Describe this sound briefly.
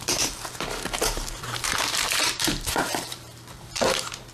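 Handling a small cardboard trading-card box and pulling a black plastic pouch out of it: irregular crinkling, scraping and tapping of cardboard and plastic.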